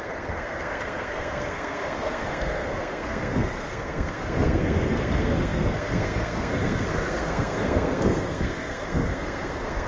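Wind rushing over the microphone of a handlebar-mounted camera on a moving bicycle, a steady low rumble that grows louder about four and a half seconds in.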